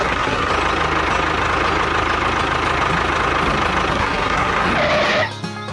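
Tractor engine running steadily with a regular low pulse, a brief louder sound about five seconds in, then it cuts off.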